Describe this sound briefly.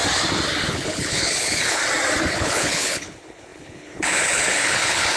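High-pressure washer jet hissing steadily as it blasts the underwater hull of a sailboat clean.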